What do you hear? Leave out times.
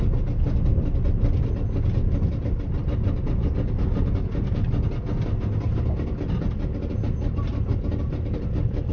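Wind rumbling on the microphone over a steady motor hum with a few faint held tones.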